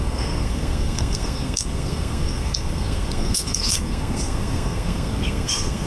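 Disposable flint lighter being struck: a few sharp clicks of the flint wheel, a cluster of them around three and a half seconds in, where the flame catches.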